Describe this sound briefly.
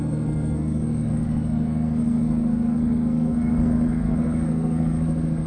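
Kenworth W900 semi truck's straight-piped diesel engine pulling steadily at highway speed under a heavy load, with a thin high turbo whistle above the exhaust note.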